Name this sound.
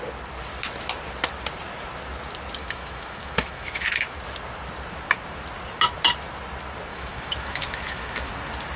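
kitchen utensils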